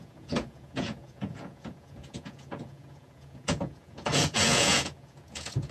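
Handling noise from a die-cast toy car being turned over in the fingers close to the microphone: scattered soft rubs and clicks, then a longer, louder rub near the end.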